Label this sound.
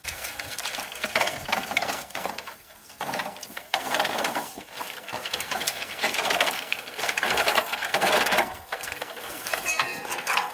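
handling clatter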